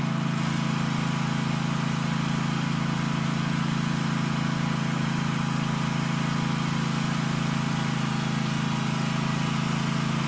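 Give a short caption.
Engine of a 2011 Hustler Super Z zero-turn mower running at full speed with a steady note, out of sight.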